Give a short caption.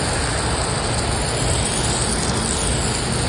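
Water spraying from a nozzle.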